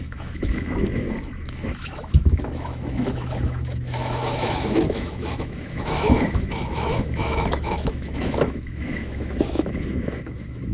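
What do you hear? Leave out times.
Small boat knocking and rubbing against the hull of a sailboat as it is pulled along by hand, with scattered sharp knocks, a rope being handled and a low steady hum underneath.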